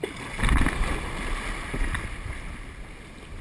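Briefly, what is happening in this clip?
Water lapping under a paddled kayak.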